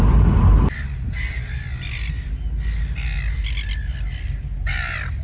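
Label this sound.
seagull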